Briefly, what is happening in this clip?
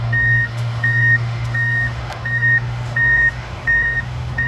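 Motor grader's engine running steadily.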